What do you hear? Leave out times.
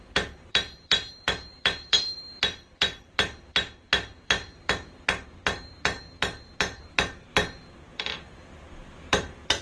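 Hand hammer striking hot steel on an anvil, drawing the bar's end out to a tapered rat tail.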